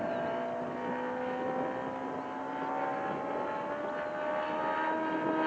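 Laser 200 in-line twin four-stroke engine of a radio-controlled model plane in flight, a faint distant drone whose pitch glides slowly and which grows louder near the end as the plane comes nearer. The engine is running on a tuned setting that sounds a lot better.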